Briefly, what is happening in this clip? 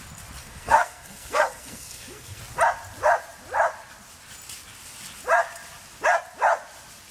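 A dog barking over and over in quick runs of two to four short, sharp barks with brief pauses between runs. These are play barks during rough chasing and tugging over a stick between two young dogs.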